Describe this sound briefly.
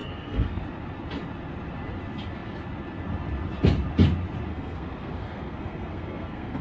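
Yui Rail monorail train running along its elevated guideway, heard from the front of the car: a steady low rumble of the running gear.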